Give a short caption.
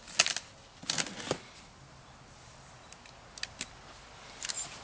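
Cardboard shipping box being opened by hand: scattered rustles, scrapes and clicks as the flaps and packing tape are pulled.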